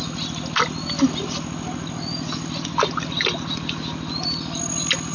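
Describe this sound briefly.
Steady high-pitched trill of crickets, with a low steady hum underneath and a few scattered faint clicks and knocks.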